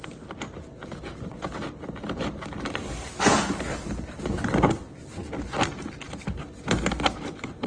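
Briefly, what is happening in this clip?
Hard plastic mud flap and its screws and washers being handled and fitted against a fender liner: scattered clicks, knocks and light rattles of plastic and small metal parts.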